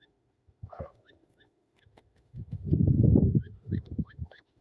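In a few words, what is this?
grey francolin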